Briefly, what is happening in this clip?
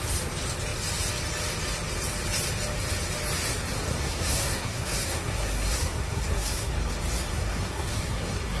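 A freight train of tank wagons hauled by an electric locomotive rolling past, giving a steady rumble of wheels on the rails with a high rushing hiss that swells briefly every so often.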